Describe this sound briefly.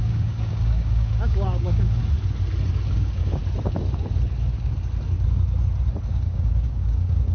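Engine of an open tube-frame sports car idling steadily with a low, loud note, with people talking over it.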